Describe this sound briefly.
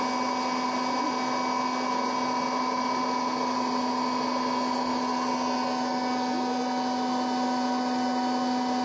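Electric hot-air popcorn maker running: its fan blows with a steady whir and a constant low hum while it heats the kernels, before any have popped.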